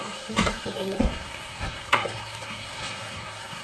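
Metal spoon stirring beef in a large coated pot, knocking and scraping against the pot about six times in the first three seconds, over the steady sizzle of the meat cooking.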